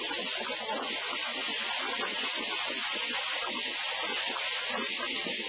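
Thin plastic sheet rustling and crinkling as it is handled and folded: many small irregular crackles over a steady hiss.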